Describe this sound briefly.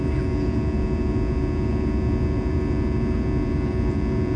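Airbus A321-211's CFM56-5B turbofan at climb thrust, heard inside the cabin over the wing: a steady rumbling drone with a stack of steady buzzing tones from the fan.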